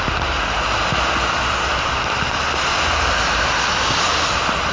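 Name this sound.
road traffic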